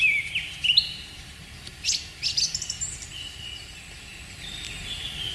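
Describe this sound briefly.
Several small songbirds singing in the countryside: a busy run of short chirps and quick whistled notes, some rising and some falling, continuing throughout.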